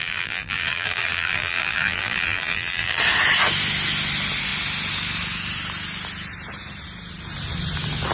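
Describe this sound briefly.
Air hissing out through the valve of an Eicher 242 tractor's front tyre as it is let down flat.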